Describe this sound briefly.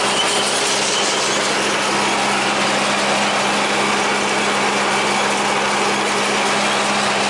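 John Deere 3020 tractor running steadily under load with a John Deere 336 small square baler working behind it, baling hay.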